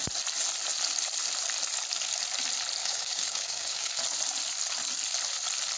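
Hot oil sizzling steadily in a deep-frying pan as a whole masala-coated fried fish is lifted out on a wire mesh strainer.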